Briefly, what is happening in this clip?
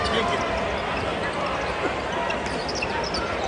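Live college basketball game in an arena: sneakers squeak in many short chirps on the hardwood court and the ball is dribbled, over a steady murmur of crowd chatter.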